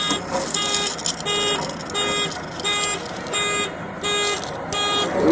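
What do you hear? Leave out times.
Backhoe loader engine sound running steadily.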